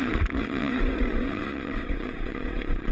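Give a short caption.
2009 Honda CRF450R's single-cylinder four-stroke engine heard from the rider's helmet.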